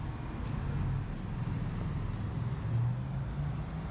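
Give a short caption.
Urban road traffic: a steady low rumble of motor vehicles running and passing on the street.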